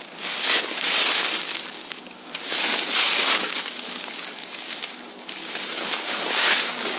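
Footsteps crunching and rustling through dry fallen leaves: irregular crunches every second or two, the loudest near six and a half seconds in.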